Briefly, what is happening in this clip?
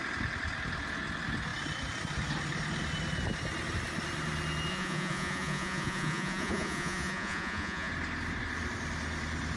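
JCB 3CX backhoe loader's 68 kW four-cylinder diesel engine idling steadily.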